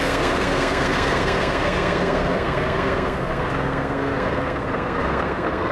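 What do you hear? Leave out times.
Scania R 650 V8 truck pulling a lowboy trailer, its engine running at low speed while it manoeuvres on a wet road, with tyre noise.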